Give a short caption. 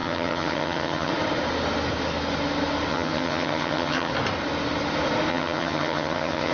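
CAT 320C excavator's diesel engine running steadily under load while it digs, with a few sharp clanks of the bucket striking rock and stony mud.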